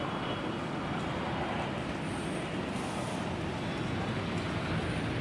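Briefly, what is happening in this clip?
Boeing 777-300ER's GE90 jet engines, a loud steady roar as the airliner touches down and rolls out along the runway.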